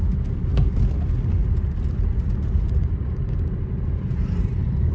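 A car heard from inside its cabin as it drives along a road: a steady low rumble of engine and tyres, with a single short click about half a second in.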